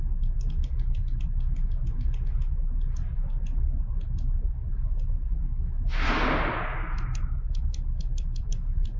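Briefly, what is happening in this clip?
Park Industries Voyager CNC saw.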